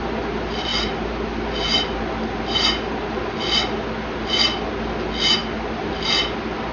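A small round file rasping a sharpening notch into a steel ladder Damascus knife blank held in a vise. There are eight strokes at about one a second, each with a high metallic ring, over the steady rush of a shop fan.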